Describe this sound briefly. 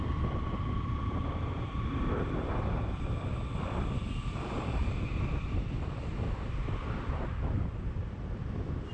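Wind buffeting the microphone over a motorcycle engine running on the move, with a thin whine holding steady above it.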